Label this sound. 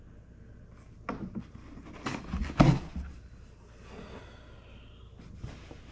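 cardboard box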